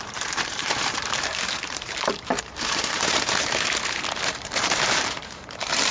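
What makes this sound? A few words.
plastic packaging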